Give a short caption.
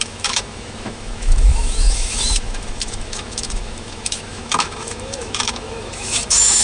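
Plastic case panels of a Tascam Porta 02 MKII cassette recorder being handled and turned over on a workbench: scattered clicks and light rattles, short scrapes, and a couple of dull bumps.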